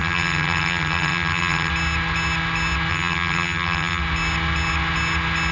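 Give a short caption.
Electric motor and propeller of an EPP foam FPV model plane in flight, heard from on board: a steady whine with several fixed tones.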